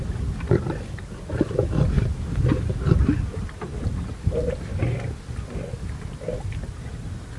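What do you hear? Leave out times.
Lionesses growling at one another at close range: low, broken grunting growls.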